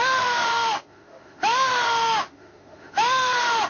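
A man making loud wordless wailing cries, three long calls of just under a second each, at a steady pitch that drops off at the end of each.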